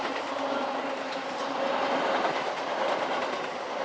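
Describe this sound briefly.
A Metra commuter train passing close by. For a little over half the time the lead diesel locomotive's engine drones steadily.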